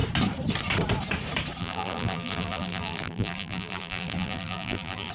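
A hand brush scrubbing the rusty, worn paint of a steel motorcycle muffler, in a run of quick, uneven scratching strokes, as surface preparation before repainting.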